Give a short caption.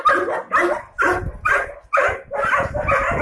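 Several dogs barking over and over, their barks overlapping.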